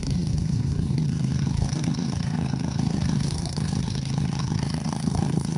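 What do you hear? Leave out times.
Garden pulling tractor's engine running steadily under load as it drags a weight-transfer sled.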